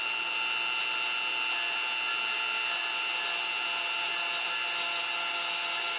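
Dremel rotary tool running steadily with a high-pitched whine, its pink grinding-stone bit lightly grinding the acrylic of a lower denture. A grinding hiss grows louder about one and a half seconds in as the stone bears on the denture.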